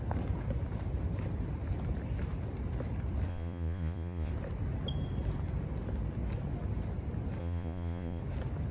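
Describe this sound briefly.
Footsteps of the walker wearing the body camera, a steady stride on pavement, over a low steady rumble of street and microphone noise.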